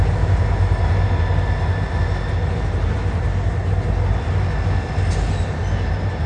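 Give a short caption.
Norfolk Southern freight train with EMD SD40-2 diesel locomotives passing under power.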